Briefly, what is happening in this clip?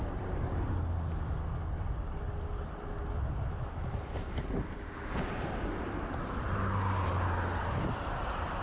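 Steady rush of wind and road noise on the camera's microphone while riding a road bike on asphalt.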